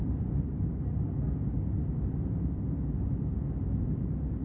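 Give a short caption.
Airbus A321 cabin noise during the climb after takeoff: a steady low drone of the jet engines and airflow.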